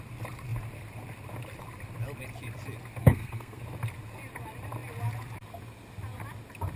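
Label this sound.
water splashing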